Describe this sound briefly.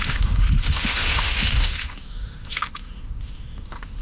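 Hands and feet squelching and sloshing in shallow muddy water while groping for fish in the mud, with scattered sharp splashes and slaps.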